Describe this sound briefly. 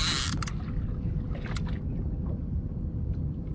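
A small boat underway.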